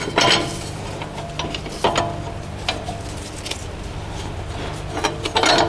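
A few faint metal clicks and clinks as steel caster correction plates are handled and test-fitted against the axle mount: a sharp click at the start, more about half a second and two seconds in and near the end, with near silence between.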